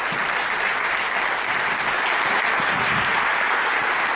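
Audience applauding, a steady spread of many hands clapping.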